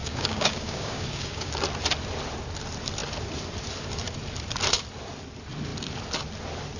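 A congregation turning the thin pages of their Bibles: scattered short paper rustles and crackles over a low, steady room hum.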